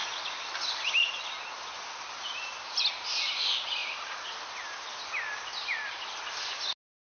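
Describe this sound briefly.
Outdoor ambience of many birds calling, short chirps and quick falling whistles over a steady hiss.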